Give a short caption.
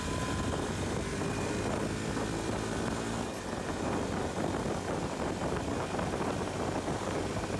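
Motorcycle engine running steadily while riding at road speed, mixed with wind rushing over the microphone.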